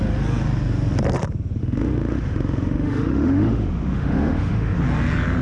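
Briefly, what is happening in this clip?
Enduro motorcycle engine ridden hard over a muddy track, heard close up from on the bike, its revs rising and falling again and again as the rider works the throttle, with a few brief cuts in the throttle.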